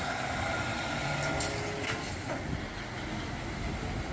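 Heavy tow truck's diesel engine and tyres rumbling steadily as it drives past towing a coach bus, with one short tick about two seconds in.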